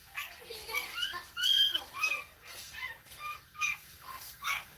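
Newborn puppies whimpering and squealing: short, high-pitched cries that waver up and down in pitch, about two a second.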